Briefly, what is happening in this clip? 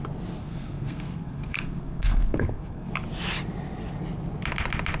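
Fast typing on a Mode SixtyFive mechanical keyboard with lubed Zaku switches (Krytox 205g0), a POM half-plate and PBT keycaps: a dense run of keystroke clacks with a few short breaks.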